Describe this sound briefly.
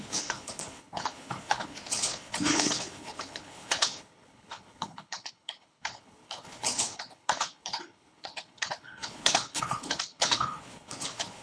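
Typing on a computer keyboard.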